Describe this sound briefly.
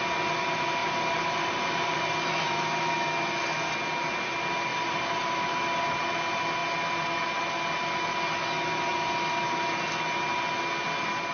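Benchtop jointer running with a steady motor whine while a board is fed across its cutterhead, planing the edge of a wooden skirt piece.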